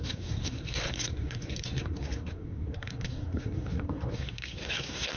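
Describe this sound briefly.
Crinkly toy wrapping being handled and peeled open by hand.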